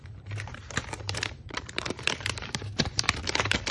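Crinkling and rustling of a plastic anti-static bag being handled as a keyboard PCB is pulled out of it: an irregular run of sharp crackles.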